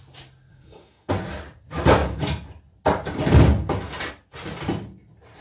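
Tools being rummaged through and knocked about while a screwdriver is fetched. There are several clattering knocks in a row, the loudest about one and a half and three seconds in.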